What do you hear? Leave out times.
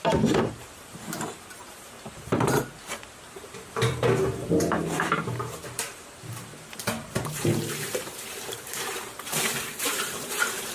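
Aluminium parts of a small petrol generator engine (the cylinder and the crankcase) being washed in a plastic tub of liquid. Liquid splashes, metal knocks and clinks against the tub, and a brush scrubs the oily crankcase.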